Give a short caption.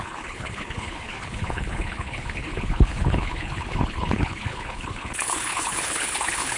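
A small mountain stream trickling and burbling over rocks, steady throughout.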